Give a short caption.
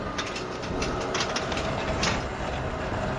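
A heavy vehicle's engine running steadily, with scattered sharp metallic clicks and knocks over it.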